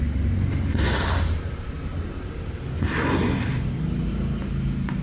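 Two stitches: each time a needle clicks through cross-stitch cloth and cotton thread is drawn after it with a short rasping hiss, over a steady low hum. A single faint click follows near the end.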